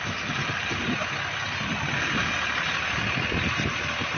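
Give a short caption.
Massey Ferguson 7250 tractor's diesel engine running.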